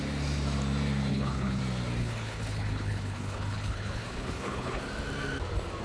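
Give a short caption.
Sports cars pulling out at low speed. First a Ferrari 296 GTS's engine runs past with its pitch slowly falling.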